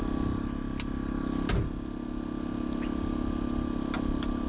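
An engine running steadily with an even hum. A loud thump sounds nearly two seconds in, and lighter knocks come about a second in and again near the end.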